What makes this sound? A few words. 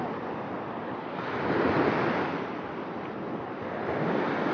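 sea waves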